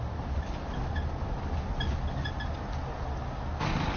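Prison van's engine running steadily on the move, a low rumble heard from inside the rear compartment; about four seconds in it gives way to louder engine and road noise as the van goes by.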